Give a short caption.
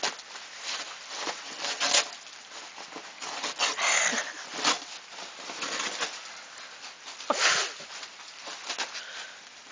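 A Newfoundland dog ripping and rustling brown wrapping paper and hay as it tears open a parcel, in irregular bursts of tearing with quieter rustling between.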